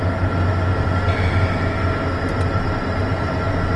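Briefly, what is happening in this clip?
Cockpit aural warning tones in a Beechcraft Premier I jet: three short beeps.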